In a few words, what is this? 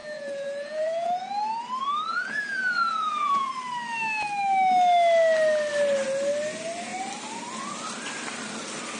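siren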